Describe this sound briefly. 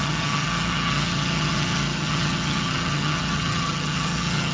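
Pressure washer running steadily while its spray plays on a poly dump cart and its wooden sides.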